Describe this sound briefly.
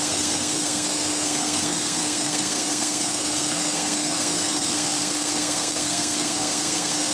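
PP/PE film pelletizing line with a 100 mm extruder screw and a vertical die-face cutter, running: steady industrial machine noise with a high hiss and a constant low hum.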